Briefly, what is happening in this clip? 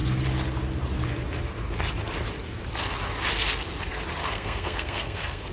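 Rustling and scraping of gloved hands pressing potting soil around a strawberry plant in a strawberry pot, with cloth brushing against the recording phone, in short irregular scuffs.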